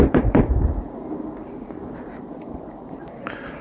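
Four quick, sharp knocks within the first second, then only a faint steady background hiss.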